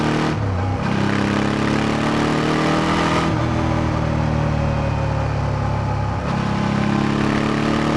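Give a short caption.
Suzuki DL650 V-Strom's 645 cc V-twin through its stock silencer, running at low revs.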